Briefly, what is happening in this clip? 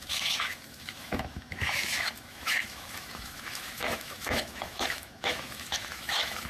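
A fork mixing a thick cheese and sausage stuffing in a bowl: irregular sharp clicks as the fork knocks against the bowl, with short scraping and mashing sounds between them.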